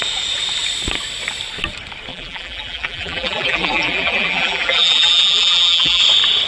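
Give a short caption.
Scuba diver breathing through a regulator underwater.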